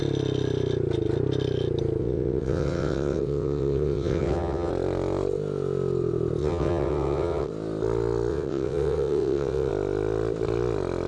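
A small 50cc pit bike engine running while being ridden, its pitch dipping and rising several times as the throttle is eased off and opened again, most noticeably in the second half.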